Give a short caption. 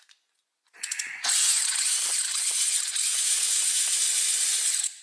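A few light clicks.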